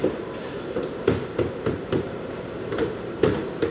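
About ten sharp, irregular knocks and taps of a car's plastic rear bumper cover being struck and pressed into place by hand, over a steady hiss.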